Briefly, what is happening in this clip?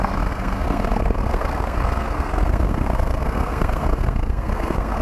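Jaguar XE S's supercharged 3.0 V6 running hard on a race track, heard from inside the cabin mixed with heavy road and wind noise.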